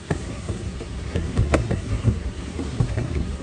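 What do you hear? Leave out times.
Wind and rain beating on a canvas tent, with irregular low thumps as the fabric flaps in the gusts.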